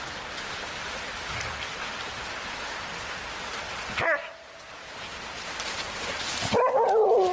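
Huskies at play vocalising: a short sharp yelp that drops in pitch about four seconds in, then a longer whining cry near the end that slides steadily downward.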